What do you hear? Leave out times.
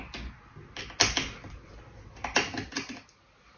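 Irregular light clicks and taps of hands handling the parts and chassis of an opened laptop.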